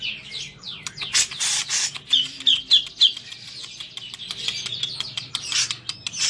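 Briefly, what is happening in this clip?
Grey-cheeked bulbul (cucak jenggot) calling excitedly as it bathes, with rapid harsh chattering notes throughout.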